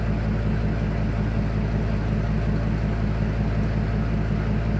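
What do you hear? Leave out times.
Vehicle engine running steadily, an even low hum that does not change.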